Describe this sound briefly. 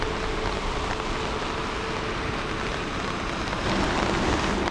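Steady rain mixed with the jet engines of Boeing 747 freighters.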